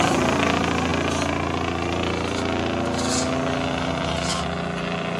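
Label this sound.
dump truck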